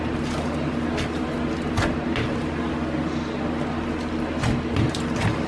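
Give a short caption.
Slime being kneaded as black clay is worked into a white slime base to make butter slime: soft squishing with sharp wet pops and clicks several times at irregular intervals, over a steady low hum.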